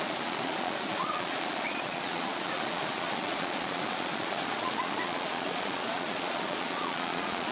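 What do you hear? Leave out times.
Waterfall cascading over rock ledges into a pool: a steady, even rush of water.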